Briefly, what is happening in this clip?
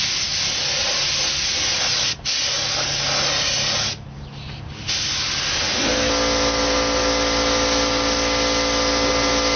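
Air-powered gravity-feed spray gun hissing steadily as it sprays paint onto a motorcycle fairing.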